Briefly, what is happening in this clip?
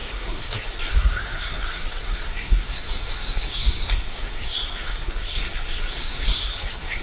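Woodland birds calling.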